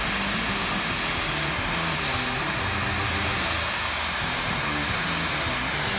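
Handheld gas torch burning with a steady hiss while it heats copper parts for soldering.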